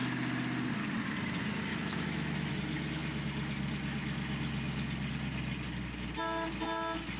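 1967 Ford Mustang's 390 big-block V8 running, its revs dropping back to a steady idle about a second in. Near the end the car horn is sounded twice in quick short beeps.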